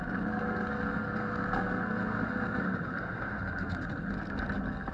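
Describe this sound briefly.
Off-road race vehicle's engine running hard at speed on a dirt road, with wind and road noise throughout.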